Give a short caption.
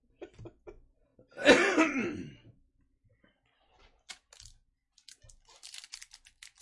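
Topps Chrome foil card pack crinkling and tearing open in the hands: a run of sharp crackles and clicks.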